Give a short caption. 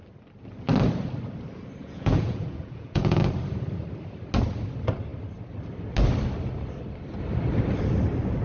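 Senatore Fireworks aerial shells bursting in a night display.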